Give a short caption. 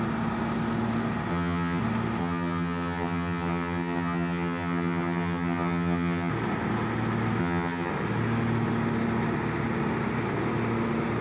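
Massey Ferguson 385 tractor's diesel engine running steadily under load, driving a straw reaper (chopper machine) that cuts and chops wheat stubble, the engine's low hum and the machine's whir blending in one continuous sound.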